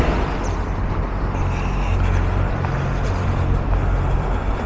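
Delivery lorry's engine idling, a low steady rumble, over street noise.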